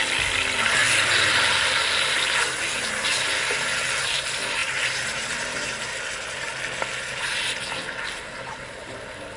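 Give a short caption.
Wild duck pieces sizzling as they sear in a hot cast-iron Dutch oven, stirred and scraped with a wooden spatula. The sizzle is loudest just after the meat goes in and dies down steadily.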